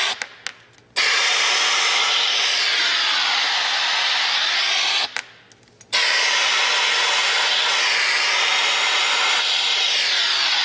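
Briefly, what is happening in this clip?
Air-driven Piab vacuum ejector with an SX42 COAX cartridge hissing as it exhausts compressed air and draws suction through a deep 20 mm suction cup.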